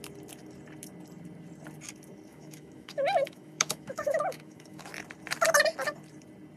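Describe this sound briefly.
Scattered sharp clicks and small cracks of a steamed crab's shell being handled and pried apart by hand. Short voice sounds come in between.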